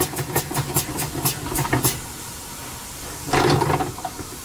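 Mamod horizontally opposed steam engine's exhaust beats, about four to five a second and spreading apart, die out about two seconds in, leaving a steady hiss of steam; one brief louder burst comes near the end. The engine is running too slowly and stalling.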